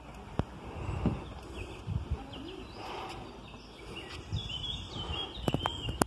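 Lakeside ambience: birds chirping in short calls through the middle, with a few sharp clicks, mostly bunched near the end, over a low rumble.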